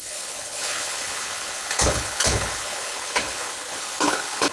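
Chopped cabbage and other vegetables hitting the hot oil in a steel wok, setting off a sizzle, with a metal spatula clacking against the wok about five times as they are stir-fried.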